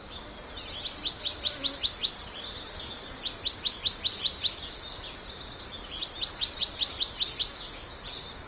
Early morning mountain, Bird cry, Insect noise, Stream sound